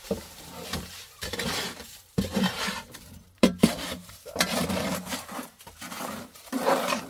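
Hard tool scraping in uneven repeated strokes, with two sharp clinks about three and a half seconds in.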